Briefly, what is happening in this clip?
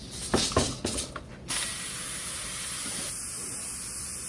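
Kitchen sounds: a few sharp knocks and clatters.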